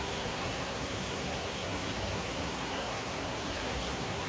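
Steady, loud rush of water running down the water slides, an even noise with no breaks.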